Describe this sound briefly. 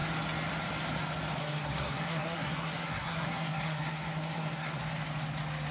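John Deere tractor's diesel engine running steadily while pulling a Kinze planter.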